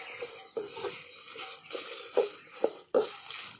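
Metal spoon stirring chillies and coriander leaves in a metal pan as they dry-roast, with about six short, sharp scrapes and knocks of the spoon against the pan.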